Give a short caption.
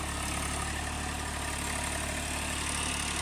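Eicher 380 tractor's diesel engine running steadily under load as it drives a rotavator through a flooded paddy field.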